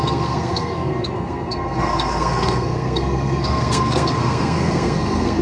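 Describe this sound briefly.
Diesel truck engine running and tyre noise on wet asphalt, heard from inside the cab as the truck drives along: a steady low rumble.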